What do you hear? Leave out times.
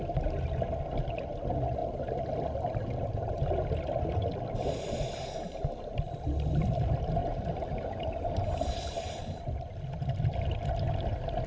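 Scuba diver breathing through a regulator underwater.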